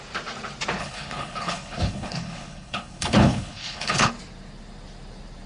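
A door being handled: scattered light clicks and knocks, then a loud knock with a falling scrape about three seconds in and a smaller knock just under a second later.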